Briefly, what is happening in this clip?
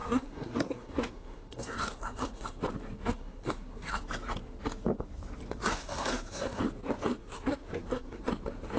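Biting and crunching through a thin slab of frozen shaved ice topped with passion fruit pulp, with a steady run of sharp, irregular cracks as the ice breaks and is chewed.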